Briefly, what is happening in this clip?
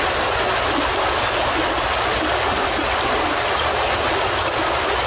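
A creek's water running with a steady, faint rush.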